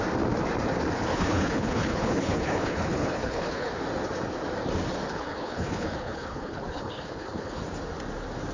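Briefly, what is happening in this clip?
Steady road and wind noise heard from inside a moving bus.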